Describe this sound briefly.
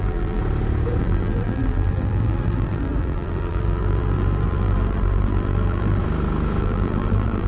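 A vehicle engine running under steady wind rumble on the microphone, its pitch rising and falling with speed.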